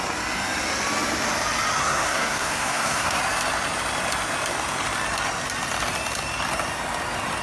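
Lima model of a class 403 multiple unit running on the track, its motor giving the typical Lima whine that rises in pitch over the first few seconds. From about two and a half seconds in there are irregular sharp clicks as the wheels run over the track.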